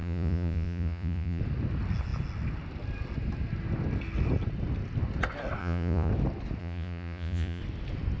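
Wind buffeting the microphone in a heavy, uneven rumble, with a spinning reel being wound in underneath it.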